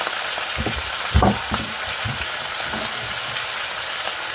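Chopped cabbage frying in melted butter and olive oil in a pan, a steady sizzle. A single thump about one and a half seconds in, then a few light clicks.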